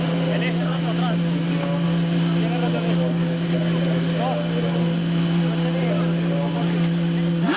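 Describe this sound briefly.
Single-seater racing car's engine idling at a steady pitch.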